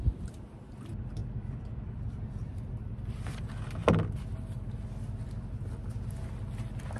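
Gear and hands knocking against a canoe as it is loaded: a few knocks at the start and one sharp knock about four seconds in that rings briefly, over a steady low rumble.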